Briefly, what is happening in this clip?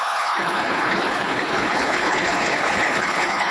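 Metal lathe running with its single-point tool cutting a taper while the compound slide is fed by hand. The machine sound is steady, and a higher cutting noise comes and goes as each pass is made.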